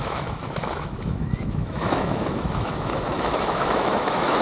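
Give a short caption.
Wind buffeting the microphone, with skis hissing and scraping over groomed snow through the turns of a downhill run.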